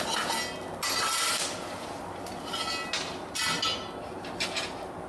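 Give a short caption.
Steel tongs and metal clattering and clinking at a coal forge.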